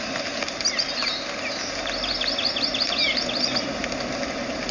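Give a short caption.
Birds singing.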